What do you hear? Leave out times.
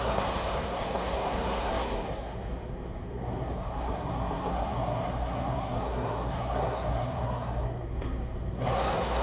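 Rescue breaths blown through the one-way valve of an emergency oxygen mask, heard as long breathy rushes of air. There are four in a row with short pauses between them, and every other one is louder.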